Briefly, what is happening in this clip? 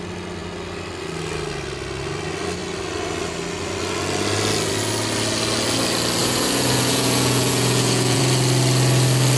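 Competition pulling vehicle's engine at full throttle, hauling a weight-transfer sled down the pull track.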